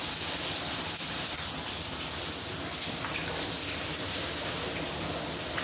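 A pot of hot egusi soup sizzling steadily as a little water is poured in and it is stirred with a spoon, with a few faint clicks.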